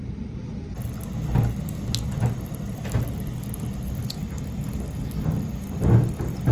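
Close-up chewing of a mouthful of dry starch chunks: irregular crunches and wet mouth sounds. They are sparse at first and come thicker and louder about three-quarters of the way through.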